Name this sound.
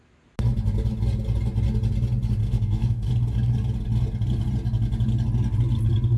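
car engine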